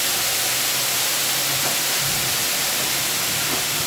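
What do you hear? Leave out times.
Beef satay skewers sizzling on a hot, buttered electric griddle plate.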